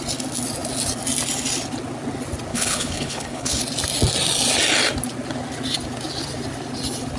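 Sheet of painted watercolor paper being torn by hand. There are a few short rips, then a longer, louder tear about two to five seconds in, with one sharp tick partway through it.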